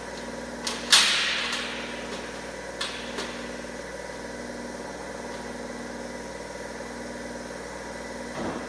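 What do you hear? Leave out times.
Angle-bar roller bending machine running with a steady hum while a steel angle bar is worked through its rollers, giving sharp metal clanks that ring on.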